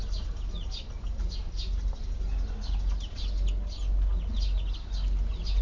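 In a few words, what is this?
rooster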